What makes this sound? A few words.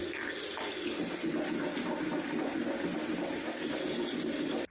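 water tap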